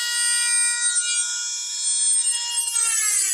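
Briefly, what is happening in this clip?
Dremel rotary tool with a cutoff wheel running at a steady high whine, grinding out cracks in an old car steering wheel to widen them for filling.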